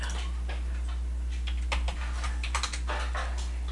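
Computer keyboard keys and mouse clicks tapping irregularly and faintly over a steady low hum.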